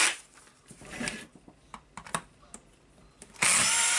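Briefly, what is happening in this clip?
Bosch cordless drill-driver running in two short bursts, unscrewing the screws that hold the anti-vibration system on a Hitachi H45MRY demolition hammer.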